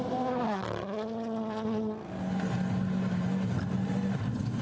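Rally car's turbocharged four-cylinder engine at high revs, with a brief dip and recovery in pitch about half a second in, then a steady note. Past the middle the clear note gives way to a rough rumble with scattered sharp clicks.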